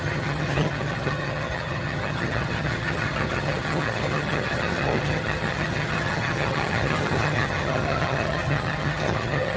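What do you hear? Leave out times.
Indoor kiddie train ride running along its track: a steady rumble of the moving carriages with irregular knocks from the wheels on the rails.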